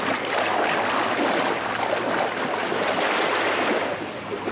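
Shallow seawater splashing and swishing around a wading person's legs, in irregular surges.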